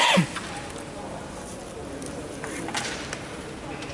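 A single short cough near the start, falling in pitch, with faint background voices afterwards.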